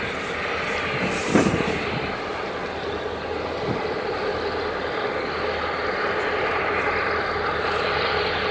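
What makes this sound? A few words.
engine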